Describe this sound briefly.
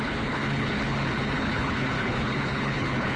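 Quadcopter's electric motors and propellers whirring, heard close up from the camera on board: a loud, steady drone of several tones that waver slightly in pitch as the craft manoeuvres.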